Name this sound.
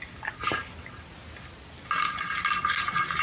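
paper slips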